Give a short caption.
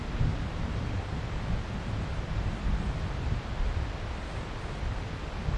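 Steady rushing noise with an uneven low rumble and a few soft thumps: wind and handling noise on the microphone of a camera carried at walking pace.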